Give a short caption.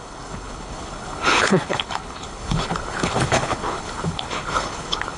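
Airsoft guns firing: scattered sharp pops and clicks at irregular intervals.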